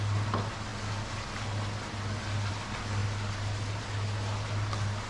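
Steady low machine hum under a constant hiss, with two faint clicks, one about half a second in and one near the end.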